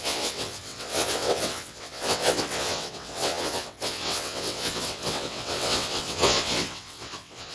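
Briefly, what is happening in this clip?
Small plastic bags of diamond-painting drills crinkling and rustling as they are picked up and sorted by hand.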